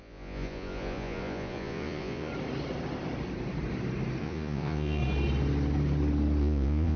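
A rushing background noise grows louder. About five seconds in, a steady, low mechanical hum starts and holds, like a motor running.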